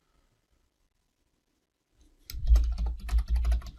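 Typing on a computer keyboard: a quick run of keystrokes starting about halfway through.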